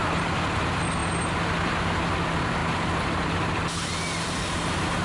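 Diesel school bus engine running with a steady low drone as the bus pulls away. About four seconds in, a sudden sharp hiss of air starts, typical of the bus's air brakes releasing.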